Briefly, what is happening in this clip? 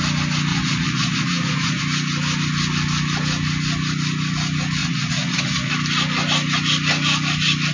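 Hand saw cutting through a tree branch in quick, even back-and-forth strokes.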